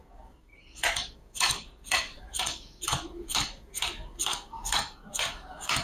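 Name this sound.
playing cards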